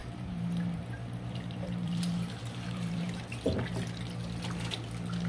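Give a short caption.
Kitchen tap running into a stainless steel sink as hands rinse ginger root under the stream.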